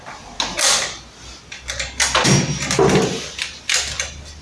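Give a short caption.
Saw chain and guide bar being fitted by hand onto a Husqvarna 450 chainsaw, the engine not running: irregular metallic clinks and rattles of the chain and knocks of parts on the wooden bench.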